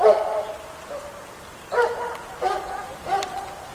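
A puppy barking in short, high-pitched barks, five in all: one at the start, then four in quick succession from about two seconds in.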